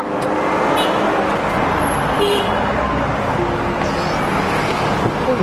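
Steady road-traffic noise from vehicles passing on a busy street. A short rising voice cuts in at the very start, and a shouted word comes near the end.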